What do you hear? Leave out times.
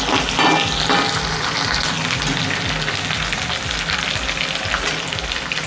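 Sliced onions, garlic and ginger sizzling in hot mustard oil in a non-stick kadhai, being fried down to golden brown. A spatula stirs them, scraping and knocking against the pan now and then.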